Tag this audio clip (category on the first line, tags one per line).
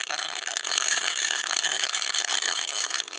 Sound effects > Objects / House appliances
contact
Rice
leaf-audio
cup
Grains